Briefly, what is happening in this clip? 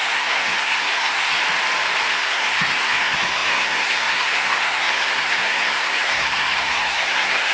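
Large arena crowd applauding an ice skating performance.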